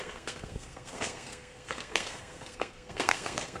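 Light handling sounds: scattered rustles and taps, with a few brief noisy rustles and a faint steady hum underneath.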